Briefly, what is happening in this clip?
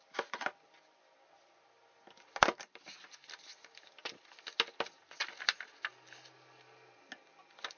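Long-reach stapler clacking as it is pressed down on a folded paper zine.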